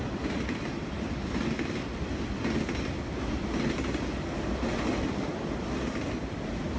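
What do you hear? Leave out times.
Welded rail train's rack cars, loaded with long rail, rolling past at about 40 mph: a steady loud rumble of wheels on rail with repeated clicks as the trucks pass.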